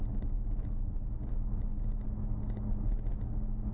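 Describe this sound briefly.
A road vehicle's engine, exhaust and tyres at a steady cruising speed, heard from inside the cab: a loud, steady low drone.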